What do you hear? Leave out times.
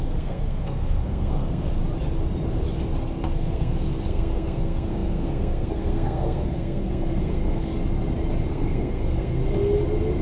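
Interior of an MTR East Rail Line IKK (SP1900) electric train.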